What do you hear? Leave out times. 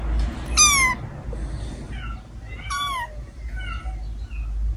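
Bengal kittens mewing: a series of short, high-pitched mews with a falling pitch.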